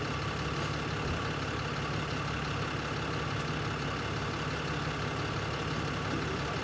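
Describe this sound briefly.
Tow truck's engine idling steadily.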